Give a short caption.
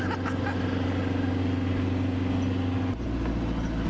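Talbot Express camper van's engine running steadily at road speed, heard from inside the cab.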